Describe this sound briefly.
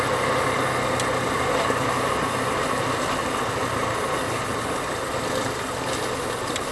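ATV engine running steadily at a cruise while riding along a dirt trail.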